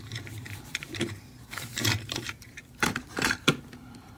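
Small clicks and knocks of die-cast metal toy cars being handled and set down on a table, faint and scattered, with the sharpest clicks about two and a half to three and a half seconds in.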